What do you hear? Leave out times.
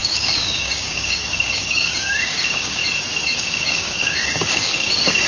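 Tropical rainforest ambience: insects keep up a steady high trill and a regular high chirping, and a couple of short rising bird whistles come in along with it.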